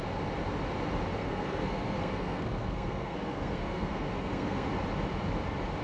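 Steady rumble of road and wind noise from a vehicle on the move, cutting off abruptly near the end.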